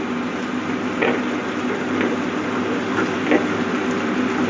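Green vegetables sizzling in a hot nonstick frying pan just after they go in, with a few brief scrapes of a spatula stirring them over a steady low hum.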